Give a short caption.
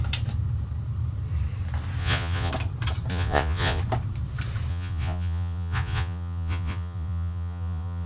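Light irregular clicks and taps of a 1/24 scale diecast model truck being handled.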